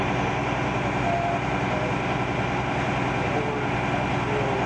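A vehicle engine idling steadily close by: a low, even rumble that does not change.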